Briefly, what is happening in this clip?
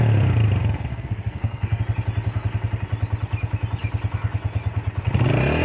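Kick-start Honda CG125's air-cooled single-cylinder four-stroke engine idling, blipped up and back down several times.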